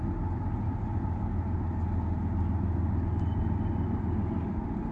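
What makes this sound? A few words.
diesel locomotive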